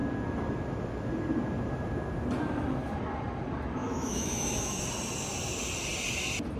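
Shinkansen bullet train pulling into the platform, a steady rumble with a loud high hiss from its wheels and brakes that starts about four seconds in and cuts off suddenly about two seconds later.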